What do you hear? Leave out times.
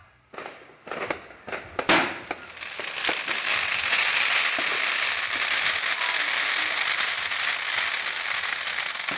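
Ground fountain firework spraying sparks with a steady, loud hiss and crackle.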